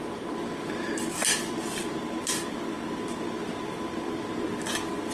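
Handling of a tape measure against a tape-wrapped metal tumbler: a few short clicks and soft rubbing over faint room tone, with sharper clicks about one and a half and two and a half seconds in.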